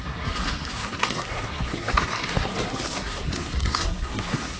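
Water splashing and sloshing as a hooked pike is brought in on the line, with irregular knocks and a low wind rumble on the microphone.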